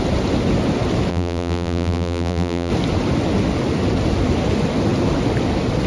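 Steady rushing noise with no distinct events, heaviest in the low range.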